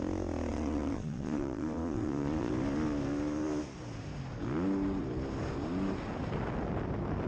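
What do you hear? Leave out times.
Husqvarna motocross bike's engine revving hard and dropping off again and again as the rider accelerates, shifts and backs off the throttle around a dirt track.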